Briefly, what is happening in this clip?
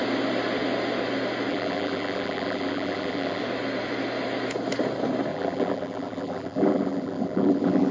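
HoMedics SoundSpa sound machine playing a steady rushing noise through its small speaker.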